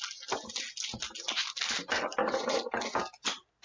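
Foil wrapper of a Pokémon booster pack crinkling and crackling as it is handled and torn open by hand, in an irregular run of rustles.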